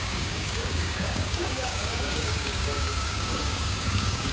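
Clay tagines cooking over charcoal braziers: a steady sizzle and hiss, with indistinct voices behind it.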